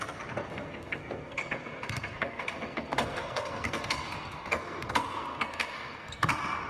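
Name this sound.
basketball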